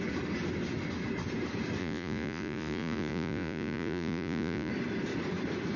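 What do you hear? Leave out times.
Freight train wagons rolling steadily past, a continuous rumble of steel wheels on rail with occasional clacks.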